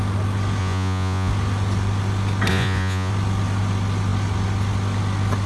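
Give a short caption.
Steady low electrical hum of aquarium equipment.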